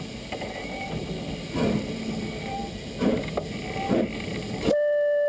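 Narrow-gauge steam locomotive pulling away, with a few separate exhaust chuffs, then a short steady blast on its steam whistle about five seconds in, the loudest sound, bending slightly in pitch as it ends.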